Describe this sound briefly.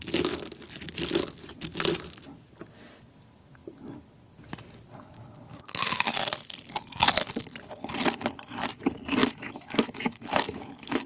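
Close-miked crunching and chewing of a crispy hash brown waffle: rapid crisp crunches throughout.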